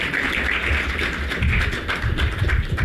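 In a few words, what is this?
applause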